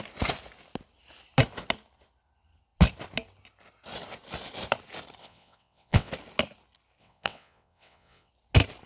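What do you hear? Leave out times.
A tire hammer's wedge is driven into a motorcycle tire's sidewall beside the rim, a dozen or so sharp strikes at uneven intervals, to break the tire bead off the rim. There is rustling noise between some strikes.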